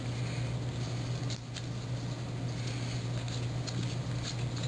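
Topps baseball cards being flicked one after another off a stack by hand: soft, irregular card ticks and slides over a steady low hum.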